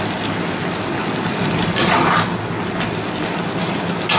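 Snake gourd pieces cooking in a kadai over a gas burner with a faint steady hiss. There is a short scrape about two seconds in, and near the end a spatula scrapes loudly against the pan as stirring starts.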